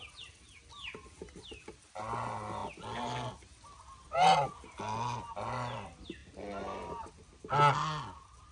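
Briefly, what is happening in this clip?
White domestic geese honking repeatedly, loud harsh calls coming singly and in clusters.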